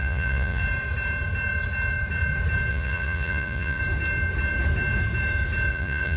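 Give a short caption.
Intermodal freight train cars loaded with containers and trailers rolling steadily through a grade crossing with a continuous low rumble. The crossing warning bell rings steadily over it.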